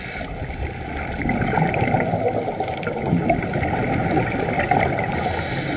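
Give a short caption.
Scuba diver breathing through a regulator underwater, heard from the diver's camera.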